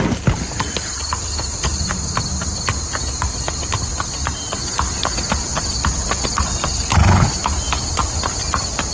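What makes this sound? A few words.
horse hooves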